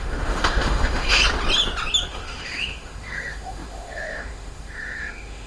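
A group of birds taking off together in a burst of wingbeats lasting about two seconds, with sharp chirping calls over it. A few single calls follow.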